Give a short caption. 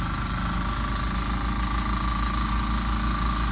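Diesel engines of mini excavators and a tracked mini dump carrier running steadily at a construction site, a low even hum with a thin steady whine above it.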